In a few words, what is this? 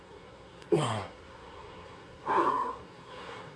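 human grunt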